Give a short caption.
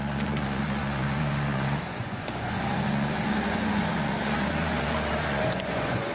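Heavy-duty 6x6 Mack logging tractor's 400 hp Cummins diesel working under load off-road.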